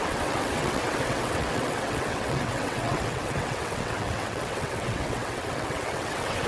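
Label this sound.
waterfall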